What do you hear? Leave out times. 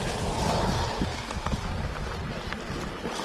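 Mountain bike rolling slowly over dry leaves, twigs and branches on an overgrown forest path: a steady rustle with many small crackles and snaps under the tyres, over a low rumble.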